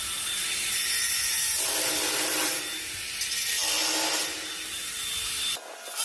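A power tool running under load, a steady high whine over a hissing rush that starts abruptly just after the start, growing heavier twice as it bites harder, and cutting off about five and a half seconds in.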